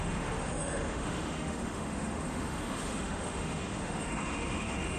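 Steady street traffic noise: an even, continuous din of passing vehicles with no distinct events.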